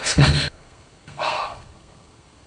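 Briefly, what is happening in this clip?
Close-miked eating sounds of a person finishing a plate of spaghetti.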